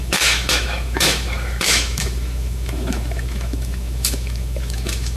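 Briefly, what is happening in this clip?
American Akita puppy licking peanut butter from a jar held to its mouth.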